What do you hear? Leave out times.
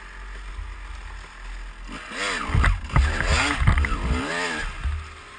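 2004 Kawasaki KX250's single-cylinder two-stroke engine under way on the trail, the revs rising and falling several times with the throttle, over a steady low rumble.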